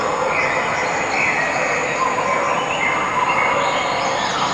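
Steady outdoor hiss with faint high tones drifting in and out.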